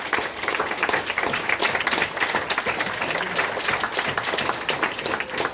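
Audience applauding: dense, steady hand-clapping from many people, with one pair of hands clapping close by.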